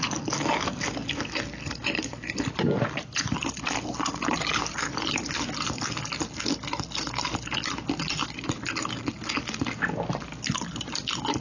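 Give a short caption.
Close-miked chewing and eating sounds: a dense run of small wet, crackly mouth clicks as egg-and-rice with melted cheese and pork sauce is eaten. At times a knife and fork cut through the rice and touch the plate.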